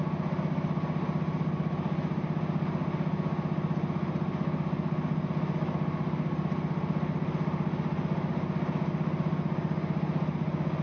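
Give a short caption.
Diesel train at speed heard from inside the passenger carriage: a steady low engine drone over the running noise of the train.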